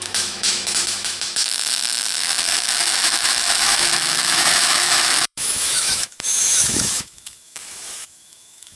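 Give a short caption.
Wire-feed (MIG) welder arc crackling while welding up an unfinished seam on a steel glasspack muffler.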